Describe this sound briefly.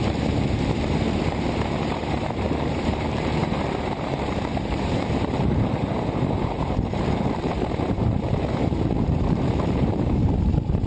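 Clutton FRED homebuilt light aircraft's engine and propeller running, with wind rushing past the open cockpit while the aircraft comes in to land on a grass strip.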